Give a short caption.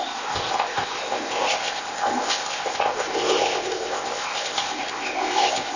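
Shallow stream water running and splashing.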